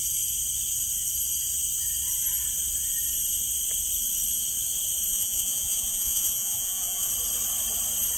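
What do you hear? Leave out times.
Forest insects droning in several steady, high-pitched bands.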